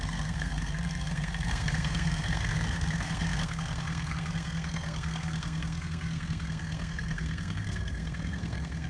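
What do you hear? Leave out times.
A hot rod coupe's exposed V8 running at a steady idle with a low rumble while the car creeps along.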